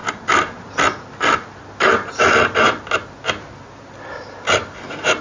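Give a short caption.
Wood chisel paring a small lead-in groove on the waste side of a knife-cut line, so the saw has a shoulder to start against: a run of short, irregular scraping strokes.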